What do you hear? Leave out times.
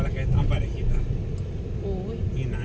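Steady low rumble of a car's engine and tyres, heard from inside the cabin while driving along a concrete street.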